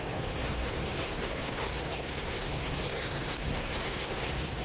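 Plastic packaging and a cloth curtain being handled: a soft rustle with a few small crackles over a steady hiss.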